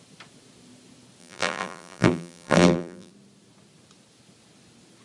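Hammer tapping the end of an Allen driver held against the back of a scooter wheel bearing, knocking the old bearing out: a couple of faint ticks, then three sharp knocks about one and a half to three seconds in, the last the loudest with a short ring.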